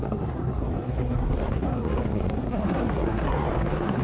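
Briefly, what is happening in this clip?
Steady, loud rush of airflow buffeting the microphone of an onboard camera on a Multiplex Cularis RC model glider in flight.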